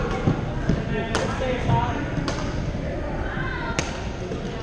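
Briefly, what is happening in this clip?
Badminton rally in a large gym hall: a string of sharp racket hits on the shuttlecock, several short sneaker squeaks on the court floor, and background chatter from players around the hall.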